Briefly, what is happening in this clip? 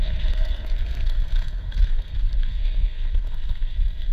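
Mountain bike rattling and bumping over a rough dirt singletrack at speed.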